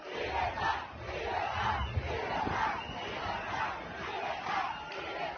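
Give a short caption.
A huge crowd chanting 'Libertad!' in unison.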